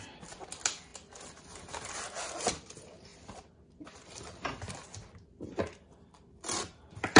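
Cardboard shipping box being torn open and handled: rustling and crinkling with scattered light knocks and clicks as packing is pulled out.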